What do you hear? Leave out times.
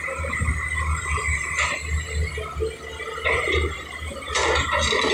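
Hydraulic excavator (bhekhu) engine running with a low pulsing rumble while it digs wet river mud, with a few sharp metallic clanks.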